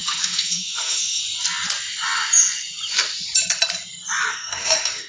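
Spatula pressing and scraping pomegranate seeds against a metal mesh strainer, squishing out their juice: irregular wet scrapes with sharp clicks, the loudest just before three and a half seconds in.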